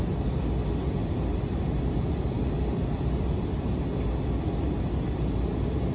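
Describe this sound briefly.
Steady cabin noise of an Airbus A320-232 in flight: an even, low rumble of its IAE V2500 turbofan engines and the air rushing past the fuselage, unchanging throughout.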